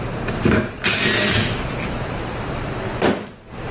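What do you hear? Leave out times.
Cordless drill-driver with a Torx bit spinning out the bolts of an automatic transmission's pump in short runs, and a hammer tapping on the aluminium pump assembly. The sound comes in several short clusters of sharp knocks and clicks.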